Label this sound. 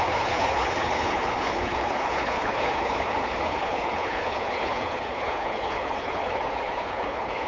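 freight train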